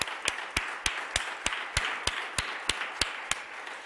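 Audience applauding at the end of a speaker's talk. One set of claps stands out louder and sharper than the rest at about three a second. The applause starts right after a brief silence and tails off near the end.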